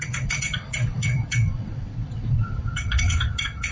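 A metal spoon stirring a drink in a glass tumbler and clinking against the glass in quick runs of taps, with a pause of about a second in the middle.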